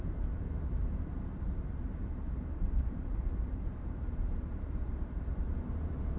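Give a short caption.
Inside a moving car with the windows closed: a steady low rumble of engine and tyre noise.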